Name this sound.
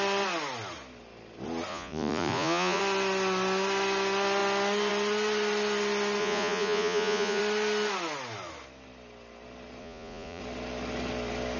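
chainsaw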